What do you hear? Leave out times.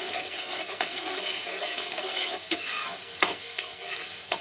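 Spiced masala sizzling and frying in a dark nonstick kadhai while a spoon stirs it, with many small taps and scrapes of the spoon against the pan.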